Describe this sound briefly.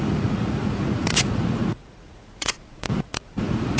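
Steady rush of a shallow river running over riffles.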